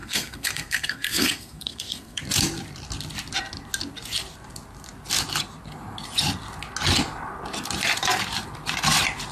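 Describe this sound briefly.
A small screwdriver prying and scraping at the plastic casing of a 4R25 6V lantern battery, with scattered sharp clicks and cracks of plastic between softer scraping, as corroded cells are worked loose.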